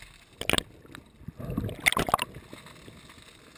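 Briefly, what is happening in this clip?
Sea water splashing and sloshing close to the microphone in irregular surges, with a few louder rushes.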